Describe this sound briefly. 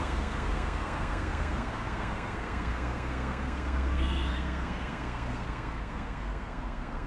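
City street traffic.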